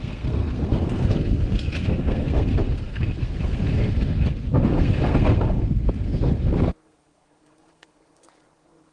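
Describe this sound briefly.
Mountain-bike descent heard from a camera on the rider: steady wind rush on the microphone with tyres rolling over a gravelly dirt trail and many short clicks and knocks as the hardtail cross-country bike rattles over bumps.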